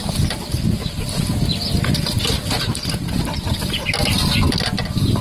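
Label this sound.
food dropping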